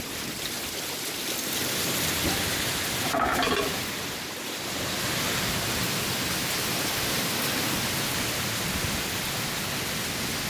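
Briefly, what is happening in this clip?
Steady rain in a thunderstorm.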